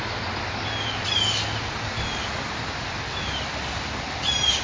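A bird chirping several times with short, falling notes over a steady outdoor background hiss and low hum.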